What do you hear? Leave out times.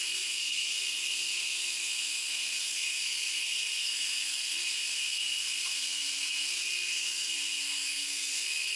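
3-channel infrared-controlled indoor micro helicopter flying: a steady high-pitched whine from its small electric motors and spinning rotors.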